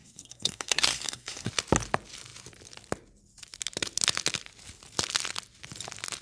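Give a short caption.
Blocks of gym chalk (magnesium carbonate) crushed and crumbled by hand in a tub of broken chalk.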